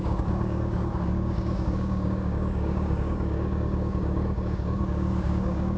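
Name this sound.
motorcycle engine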